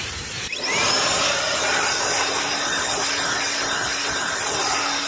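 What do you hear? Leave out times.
Pressure washer spraying an RV's lower side panel and an aluminium trailer wheel and tyre: a loud, steady hiss of water.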